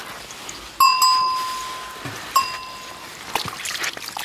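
Two clear, bell-like metallic rings, each struck sharply and fading over about a second, over a faint trickle of creek water. Near the end there are small clicks of stones being handled.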